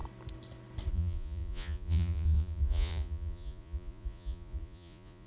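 A few computer mouse clicks and some low thuds on the desk, over a faint steady electrical hum.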